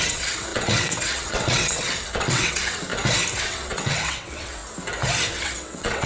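Hand air pump worked in steady strokes, a clattering stroke roughly once a second, pumping air into a gas pipe to pressurise it for a leak test.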